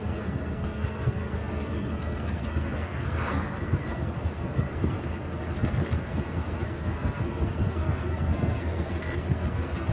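Steady low rumble and rattle of a moving vehicle heard from inside, with a brief whoosh about three seconds in.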